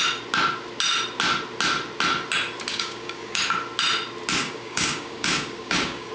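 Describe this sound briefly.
Hand hammer striking a red-hot steel draft horseshoe on the anvil horn to turn the shoe's lateral branch.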